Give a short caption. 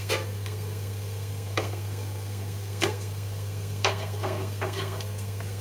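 Irregular light clicks and taps from a feeding stick being worked in an aquarium.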